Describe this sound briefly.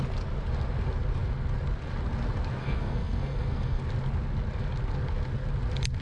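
Steady wind rumble on a bicycle-mounted action camera's microphone with tyre and road noise from riding.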